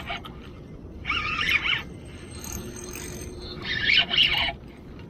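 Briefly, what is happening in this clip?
Spinning reel cranked in short spurts while retrieving a lure.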